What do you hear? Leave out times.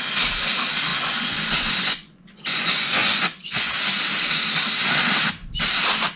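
Light clicks and knocks of metal parts and tools being handled.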